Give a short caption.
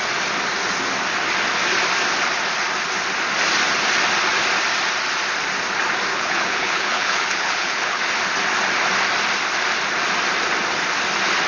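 Wind-driven waves washing and splashing against rocks and the shore: a steady hiss of surf that swells and eases.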